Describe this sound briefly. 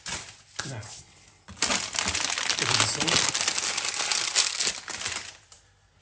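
Plastic sweet packet crinkling and tearing in three long bursts, with a few light clicks in the gaps between.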